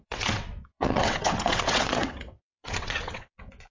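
Foil trading-card pack wrappers crinkling and rustling as they are handled, in several short bursts with brief silent gaps between them.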